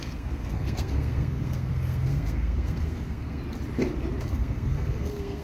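Low, steady rumble of a car engine running.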